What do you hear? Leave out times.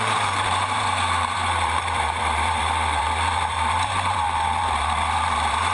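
Dirt bike engine running hard as the bike is ridden.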